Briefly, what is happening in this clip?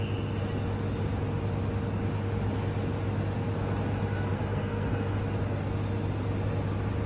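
Steady jet aircraft engine rumble with a constant hum, heard at an airport.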